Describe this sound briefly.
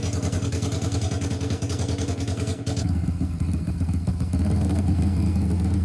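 Racing motorcycle engines running in the paddock.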